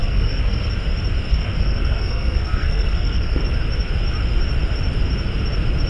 北投區關渡里, Taipei City - Environmental sounds
Traffic Sound, Environmental sounds, Birdsong, Frogs
Binaural recordings
Beitou District, 關渡防潮堤, 17 March 2014